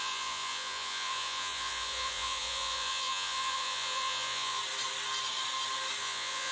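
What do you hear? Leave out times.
Handheld trim router running continuously, its bit cutting slowly into wood.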